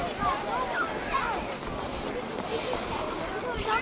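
Wind buffeting the microphone with a steady low rumble, and faint voices calling out in the distance.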